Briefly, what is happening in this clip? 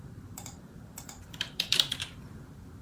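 Computer keyboard keys tapped in sparse, irregular clicks.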